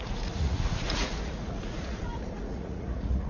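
Wind buffeting the microphone, a steady low rumble, with one short, sharp high chirp near the end.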